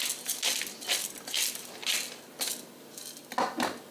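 Hand-twisted spice mill grinding: a series of short crunching turns, about two a second. Near the end, two sharper knocks, the loudest sounds, as of a hard object set down on the counter or bowl.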